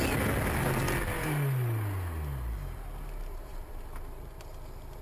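Road vehicle: a low engine hum drops steadily in pitch over about a second and a half, over constant road noise.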